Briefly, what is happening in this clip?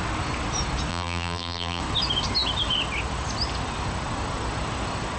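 Outdoor rural ambience.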